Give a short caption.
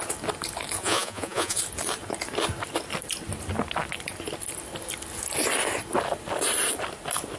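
A man eating rice and fish curry by hand, with crunchy bites of raw cucumber: irregular crunches, chewing and sharp mouth clicks and smacks.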